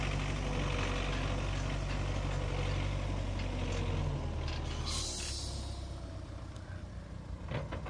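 Belarus (MTZ) tractor's four-cylinder diesel engine idling steadily. About halfway through it turns quieter and rougher, with a short hiss of air at that point.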